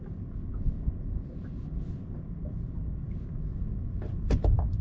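Fishing gear being handled in a small boat: a low steady rumble, then a quick clatter of two or three sharp knocks about four seconds in.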